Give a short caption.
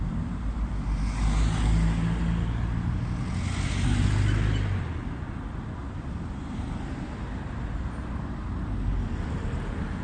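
Road traffic.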